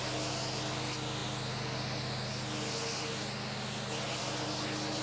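Pressure washer running steadily: a constant motor-and-pump hum under the loud hiss of the water jet spraying the car.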